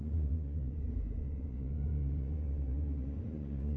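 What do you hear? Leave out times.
Alexander Dennis Enviro 400 double-decker bus on a Trident chassis, its diesel engine and drivetrain running while under way, heard inside the bus.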